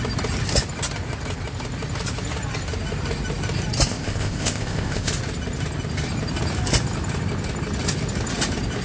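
Small antique hopper-cooled stationary gas engine running, belt-driving a thread braiding machine: a steady low running sound with sharp cracks that come irregularly, about once a second.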